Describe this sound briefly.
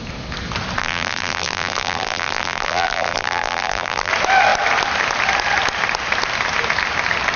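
Audience applauding.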